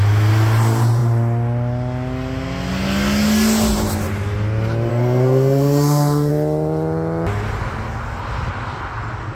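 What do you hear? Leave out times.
Japanese cars accelerating past one after another, their engines revving up through the gears. Each run climbs steadily in pitch and breaks off at a gear change, several times over.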